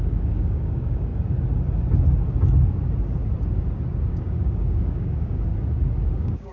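Steady low road and engine rumble of a car driving, heard from inside the cabin; it cuts off abruptly near the end.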